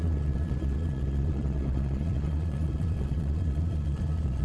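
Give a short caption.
Steady low rumble of a helicopter's rotor and engine heard from on board.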